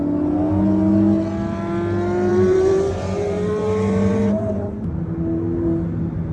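Ferrari F40's twin-turbo V8 accelerating hard, heard from a car driving alongside. Its pitch climbs steadily for about five seconds, then drops abruptly as the revs fall away.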